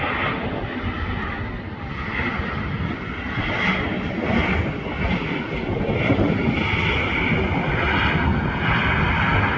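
Air France Airbus A319 jet airliner's engines running as it rolls along the runway, a steady dense jet noise that grows a little louder about six seconds in.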